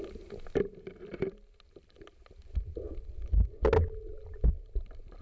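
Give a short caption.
Muffled underwater rumbling and gurgling picked up by a submerged camera.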